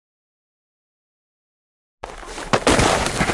축구 태클하는 소리를 만들어봤습니다.
You can use the sound freely ( I made it )
누구나 쓸수 있는 무료음원입니다.
사운드가 도움이 되셨다면,
저희 유투브 채널 한번 방문 와주시면 감사하겠습니다 ^^
무료효과음, 무료BGM 꾸준히 업로드 하고 있으니 제 채널 한번 보고 가세요!!
감사합니다.
competition, football, game, goal, match, shouting, soccer, tackle, world-cup